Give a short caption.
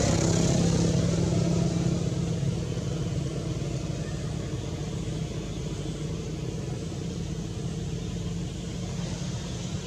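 Steady low motor-vehicle rumble of nearby traffic.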